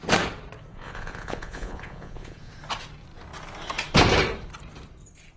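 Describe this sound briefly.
Old wooden lattice door being opened and shut.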